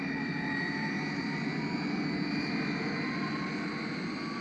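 Jet airliner taking off and climbing: the engines make a steady rush with a high whine running through it, slowly fading away.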